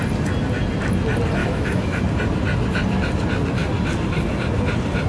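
A large Pomeranian panting quickly, about four short breaths a second, over a steady low crowd hum.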